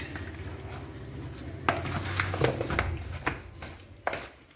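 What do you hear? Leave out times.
A hand mixing raw chicken pieces into a spice marinade in a plastic tub: repeated wet clicks and rubbing, over a low steady hum.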